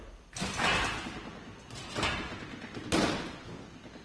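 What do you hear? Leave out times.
Thuds from a gymnast's double mini-trampoline pass.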